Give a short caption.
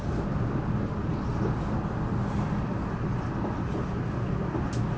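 Alstom Régiolis bimode multiple unit running under diesel power at speed: a steady rumble of engines and wheels on the track, with scattered light clicks.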